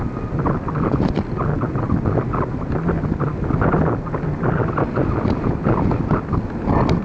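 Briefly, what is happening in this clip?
Riding noise from a Capital Bikeshare bicycle: wind buffeting the microphone over a steady rattle from the bike, with a few sharp clicks or knocks.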